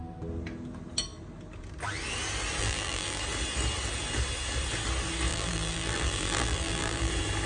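Electric mixer switched on a little over one and a half seconds in and running steadily, beating buttercream ingredients in a bowl. A short sharp click comes just before it starts.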